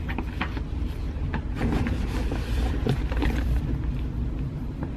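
Rustling and irregular light clicks of a leather backpack and a wool coat being handled, over a steady low rumble.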